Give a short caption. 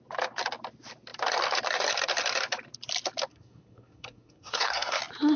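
Irregular sharp clicks and knocks from the LEGO gumball machine and its gumballs being handled.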